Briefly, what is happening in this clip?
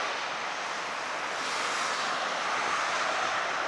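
Boeing 787-9 airliner's Rolls-Royce Trent 1000 jet engines on low final approach, passing close by with a whine that shifts in pitch as it goes over.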